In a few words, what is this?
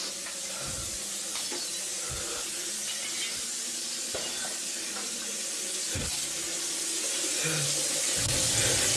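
hiss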